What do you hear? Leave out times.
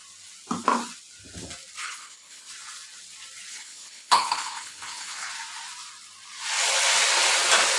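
Metal spatula knocking and scraping in a kadai of frying cluster beans.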